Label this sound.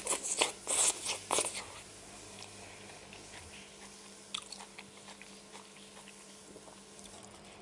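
noodle slurping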